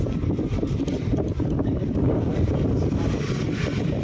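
Wind buffeting the microphone while riding a bicycle, a steady low rumble throughout.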